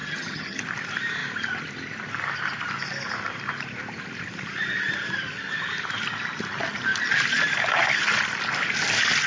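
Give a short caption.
Shallow stream trickling over rocks, with water being splashed and scooped by hand.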